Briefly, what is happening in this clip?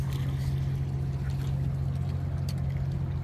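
Steady low drone of a boat engine running out on the water, with a few faint clicks.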